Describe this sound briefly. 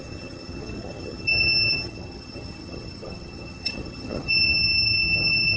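Continuity beeper of a SANDT-360 clamp multimeter sounding as its probes touch the capacitors on a TV panel board, testing for a short on the 12 V VCC line. It gives one steady high beep.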